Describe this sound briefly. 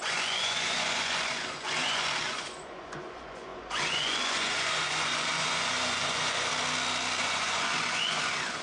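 Corded electric carving knife running in a string of short start-stop runs, its motor whine swooping up and down as the blades saw through a foam case insert.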